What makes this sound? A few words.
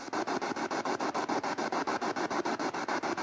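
noise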